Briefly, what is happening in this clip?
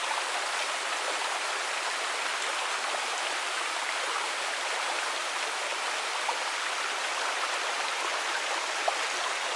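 Steady rushing of a mountain stream flowing over rocks: an even water noise that holds level throughout, with a few small clicks scattered through it.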